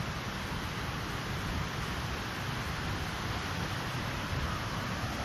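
Steady rushing of a waterfall cascading over low rock ledges: an even roar of falling water that does not change.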